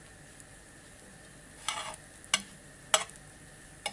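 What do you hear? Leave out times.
Pancakes frying in oil in a frying pan, with a steady sizzle.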